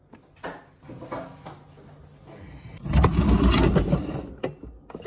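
Handling noises: a few light knocks, then a loud rumbling scrape as the phone is picked up and moved over the countertop, then several sharp clicks and knocks near the end.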